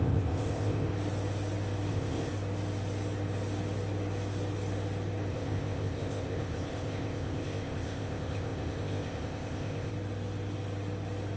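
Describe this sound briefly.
Steady low hum with a few fainter tones above it and a hiss, the even sound of a running machine or appliance such as a fan.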